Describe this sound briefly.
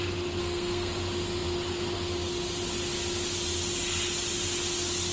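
Paint booth ventilation running with a steady hum under the hiss of a gravity-feed paint spray gun laying light coats of colour.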